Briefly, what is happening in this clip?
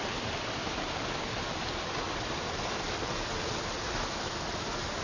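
Steady rushing of a glacier-fed mountain river, the Modi Khola, loud and even; its tone and level shift abruptly a few times, as between separate takes.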